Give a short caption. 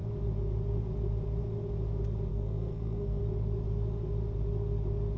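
Car engine with a rear-mounted turbo idling steadily while the car stands still.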